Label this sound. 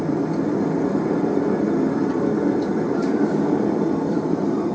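hammer on anvil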